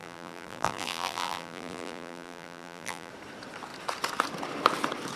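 Hands pressing and handling card stock: faint paper rustling with a few scattered light clicks and taps.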